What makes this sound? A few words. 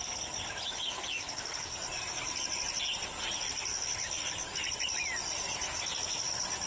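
insects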